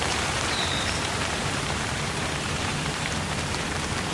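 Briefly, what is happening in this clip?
Light rain falling steadily.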